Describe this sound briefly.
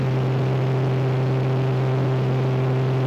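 Steady, unchanging low drone of an aircraft engine, with fainter steady overtones over a hiss.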